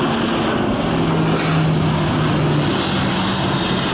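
C-2 Greyhound's two Allison T56 turboprop engines running loud on the landing run: a steady low propeller drone, its pitch shifting slightly, over a constant rushing noise.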